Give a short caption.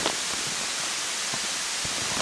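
Steady outdoor rushing hiss, with a few rustles and knocks from the camera being handled among conifer branches.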